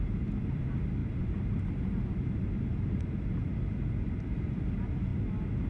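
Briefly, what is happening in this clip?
Steady cabin roar inside a Boeing 737 in flight on its descent: the low, even rumble of engines and airflow heard from a window seat over the wing.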